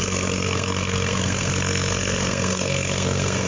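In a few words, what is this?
quad bike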